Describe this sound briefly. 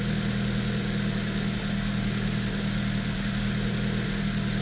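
Subaru Sambar kei truck engine running steadily at idle, heard through the open engine hatch, likely while the cooling system is bled of air after a coolant-leak repair.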